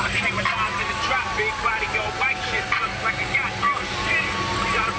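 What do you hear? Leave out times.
Engine of a ProCharger-supercharged 1967 Pontiac LeMans idling steadily.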